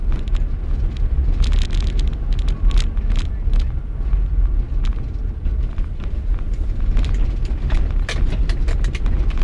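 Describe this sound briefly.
A vehicle on the move, its running and road noise buried under heavy wind buffeting on the microphone, with frequent crackles throughout.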